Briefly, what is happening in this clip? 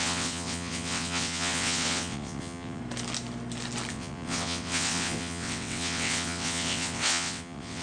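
Clear plastic bags holding a figure's parts crinkling and rustling as they are handled and opened.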